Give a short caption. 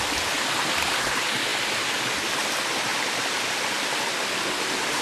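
Waterfall rushing steadily, an even wash of falling water.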